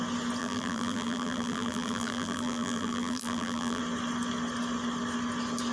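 A steady low hum in the room, with a faint click about three seconds in and another near the end.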